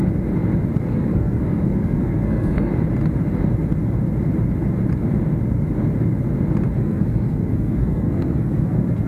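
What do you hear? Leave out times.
Cabin noise of a Boeing 737-800 landing: a steady roar of its CFM56 engines and airflow.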